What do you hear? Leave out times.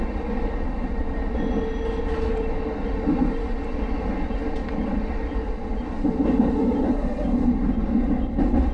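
Electric commuter train running, heard from inside the front car.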